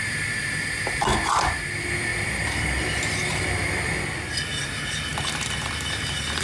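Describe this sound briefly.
Kitchen utensils against a stainless-steel soup pot.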